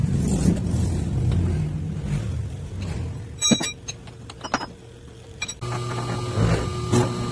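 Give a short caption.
Sharp metal-on-metal clanks with a brief ring.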